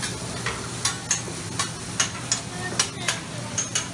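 Metal spatulas clacking and scraping on a Mongolian barbecue flat-top griddle, about two clacks a second, over the steady sizzle of meat and noodles frying.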